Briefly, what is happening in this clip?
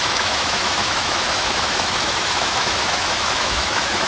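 Small waterfall pouring down a rock face into a shallow stream: a steady, even rush of falling and splashing water.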